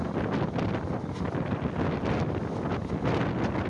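Heavy wind buffeting the microphone of a camera held out of a moving passenger train, over the steady rumble of the coach running on the rails.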